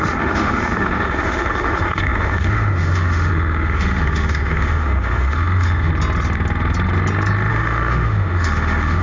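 Motorcycle engine pulling away and accelerating, its note rising and falling several times as it goes up through the gears.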